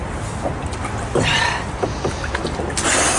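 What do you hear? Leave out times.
Ice-bath water sloshing and splashing, with floating ice knocking, as a man steps into a plastic tub of ice water and lowers himself fully under.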